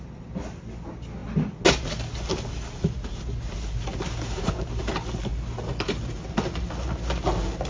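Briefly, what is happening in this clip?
Black Labrador tearing at and pawing a cardboard box.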